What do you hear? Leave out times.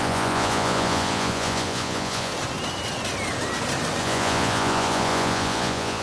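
Ring of Fire fairground ride's train of cars running on its vertical loop track.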